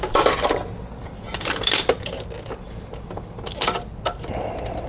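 Hands handling wiring and cables inside an open metal computer chassis: a sharp click about a third of a second in, a short cluster of clicks near two seconds and another click near four seconds, with light rustling between.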